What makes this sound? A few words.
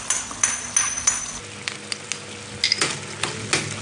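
cooking pot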